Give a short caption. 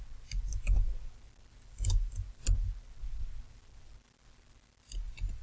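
Typing on a computer keyboard: irregular short runs of keystroke clicks, each with a dull thud beneath it, broken by brief pauses.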